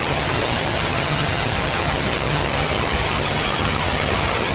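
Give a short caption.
Water pouring steadily over a low dam's spillway, a continuous rushing of falling water.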